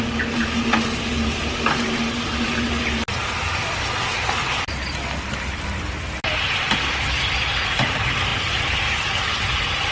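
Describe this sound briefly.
Chicken pieces sizzling in a nonstick frying pan while being stir-fried with a wooden spatula, with frequent sharp knocks and scrapes of the spatula against the pan.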